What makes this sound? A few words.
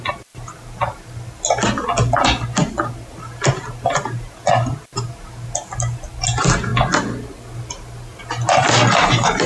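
computer mouse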